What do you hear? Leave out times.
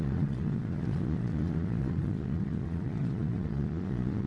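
Steady, low-pitched cabin noise of a Boeing 787-9 airliner in descent: airflow and engine noise heard from inside the cabin.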